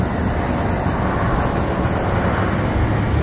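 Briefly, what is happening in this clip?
Steady low rumble of vehicle engines.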